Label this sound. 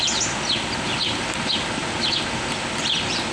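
birds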